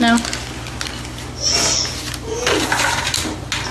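Plastic squeeze bottle of cannoli filling being squeezed into mini cannoli cups: a few light clicks and a short hiss about halfway through.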